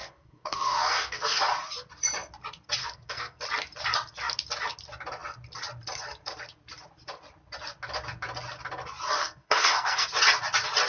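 A metal spoon stirs a thick water chestnut flour batter in a steel pan, scraping and clicking against the pan in quick, irregular strokes. The scraping grows louder about a second in and again near the end.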